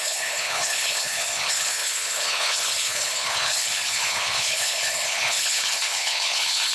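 Battery-operated Horikawa tin toy space capsule running, its small electric motor and gears whirring and rasping as it rolls across a wooden floor. Near the end a quick ratcheting click starts, about four clicks a second.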